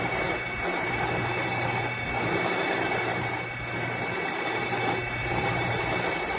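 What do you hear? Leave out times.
Surface grinder running, its wheel grinding aluminum parallels held on a magnetic chuck.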